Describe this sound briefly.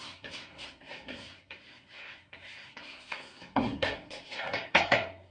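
Sugar being handled and poured out in a kitchen: a run of light clicks and rustles.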